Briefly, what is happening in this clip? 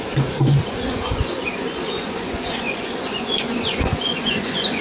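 Honeybees humming around an open hive, with a few sharp knocks of wooden frames against the hive box as frames are moved.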